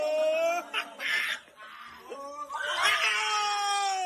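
Students' long drawn-out hollering: one held yell rising slightly and breaking off about a second in, a short hissing shriek, then another long holler near the end that falls in pitch.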